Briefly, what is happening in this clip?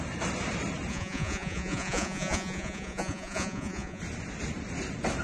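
Tank wagons of a freight train rolling past at close range: a steady rumble of wheels on rail, broken by frequent, uneven metallic clicks and knocks from the wheels and running gear.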